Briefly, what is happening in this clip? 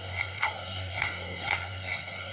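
Kitchen knife slicing shallots thinly on a wooden chopping board.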